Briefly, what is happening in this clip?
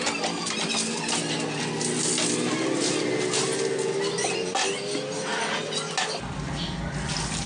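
Water splashing and scrubbing on a wet bicycle, with a few sharp knocks from handling the bike and the bucket.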